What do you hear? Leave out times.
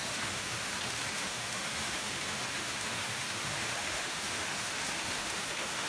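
Heavy rain pouring steadily: an even hiss, with scattered sharp taps of single drops.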